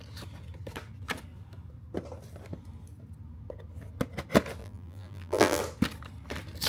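Scissors cutting the seal of a small cardboard toy box, with scattered light clicks of the box being handled and one louder rustling cut or tear about two-thirds of the way through.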